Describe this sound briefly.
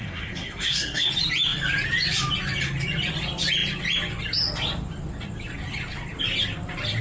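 Pet birds chirping in quick bursts of short, high calls.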